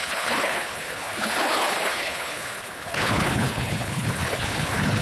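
Small waves washing onto a pebbly shore, with wind blowing on the microphone. About three seconds in, the wind rumble on the microphone suddenly gets louder and deeper.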